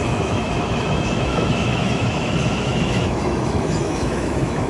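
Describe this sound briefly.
Kawasaki M9 electric multiple-unit train accelerating away from the station.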